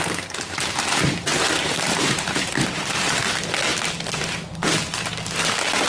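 Plastic wrap and bubble wrap crinkling and rustling as a wrapped model-airplane fuselage is handled and lifted out of a cardboard box, with a sharp click about four and a half seconds in.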